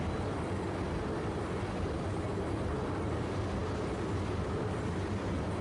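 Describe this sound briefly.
Freight train of tank cars rolling past: steady rumble of steel wheels on rail with a rhythmic clickety-clack.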